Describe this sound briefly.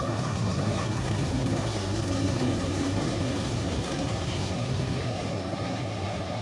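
BNSF double-stack intermodal freight train passing at speed.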